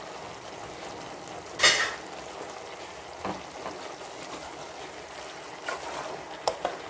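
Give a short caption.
A pot of chicken with tomato and peppers simmering on the stove with a steady soft sizzle, broken by a few short clinks of a utensil against the pot.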